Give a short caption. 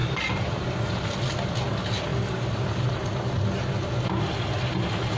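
A ladle stirring and scraping around a wok of simmering lentils, with several short sharp clinks against the pan, over a steady sizzling hiss from the cooking.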